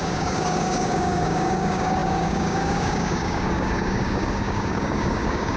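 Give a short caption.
Go-kart engine running hard on track, its pitch climbing and falling repeatedly as the kart accelerates out of corners and the throttle is lifted into them.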